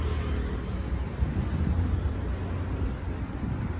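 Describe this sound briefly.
Street traffic: a steady low rumble of passing cars and engines.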